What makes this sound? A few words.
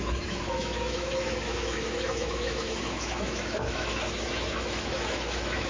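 water tap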